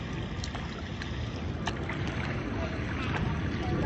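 Wind buffeting a phone's microphone, a steady low rumble, with light splashing of pool water and a few short clicks.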